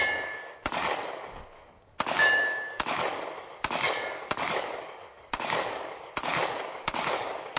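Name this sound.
pistol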